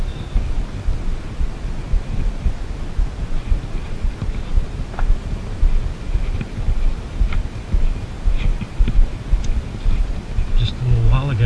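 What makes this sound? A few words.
footsteps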